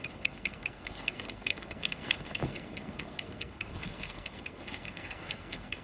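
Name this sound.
pocket watch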